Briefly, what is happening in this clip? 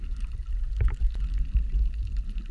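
Muffled underwater sound picked up by a camera held below the surface: a steady low rumble of moving water with scattered clicks and crackles throughout.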